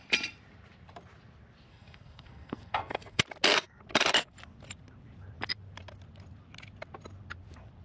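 Metal clinks and scrapes from hands and tools working on a skid steer's bogie wheel hub. There is a cluster of sharper knocks and scraping about two and a half to four seconds in, with scattered light ticks around it.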